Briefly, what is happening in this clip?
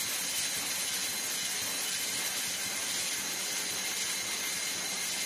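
JAGER GD6 wire-mesh welding line running: a loud, steady industrial drone with a few constant high-pitched whining tones over it.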